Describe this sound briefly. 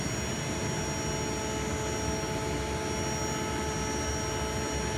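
CNC router spindle running at a steady speed with a 2-inch insert carbide bit, profile-cutting around a hardwood cutting board: a steady whine over a rushing noise.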